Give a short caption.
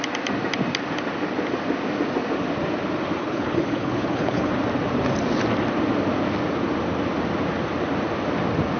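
Intermodal freight train's stacked container and trailer cars rolling past.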